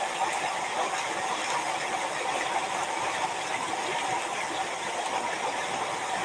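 Steady, even background hiss with no distinct events: room tone.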